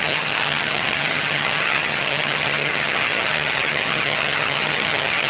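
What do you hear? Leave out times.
Steady rush of a ten-metre waterfall, falling water roaring evenly with no break.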